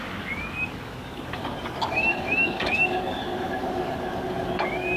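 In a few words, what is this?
crossing bell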